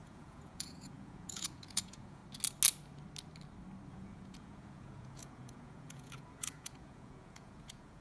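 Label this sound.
knife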